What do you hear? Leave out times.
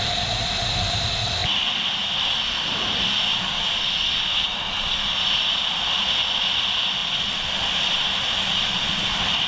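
Loud, steady rush of wind over a helmet-mounted camera's microphone during a fast parachute canopy flight.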